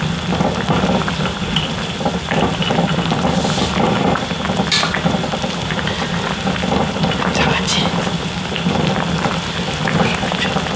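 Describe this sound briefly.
Spicy skate stew (hongeo jjigae) bubbling at a steady rolling boil in a stainless steel pot, with many small pops of bursting bubbles.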